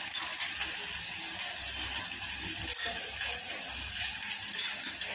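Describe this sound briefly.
Hot tempering liquid, water over oil with mustard seeds, curry leaves and green chillies, sizzling in a stainless-steel pot as sugar is added and stirred in, with a few scattered clicks against the pot.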